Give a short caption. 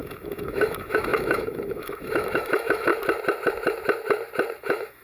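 A player running through dry leaf litter and brush, the footfalls and the rattle of carried gear making a fast, regular run of knocks that stops abruptly as he comes to a halt.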